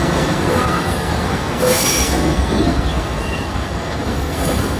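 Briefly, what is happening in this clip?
Long Island Rail Road electric multiple-unit commuter train running past a station platform, with steady wheel-and-rail noise, a few faint wheel squeals and sharp clicks.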